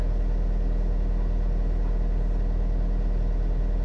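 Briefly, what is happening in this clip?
Mini excavator's diesel engine running steadily.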